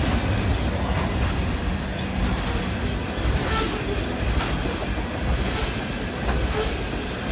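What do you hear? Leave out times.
Freight train of tank cars and covered hoppers rolling past, a steady heavy rumble with the wheels clacking over rail joints.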